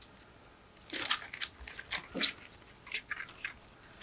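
Mostly near silence, with a few faint, short rustles and crackles in two small clusters, one about a second in and one near the end: hands handling a plant and its white root wrapping.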